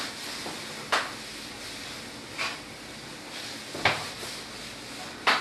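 Chalk on a blackboard: five short, sharp taps or scrapes spread a second or so apart, with faint room hiss between.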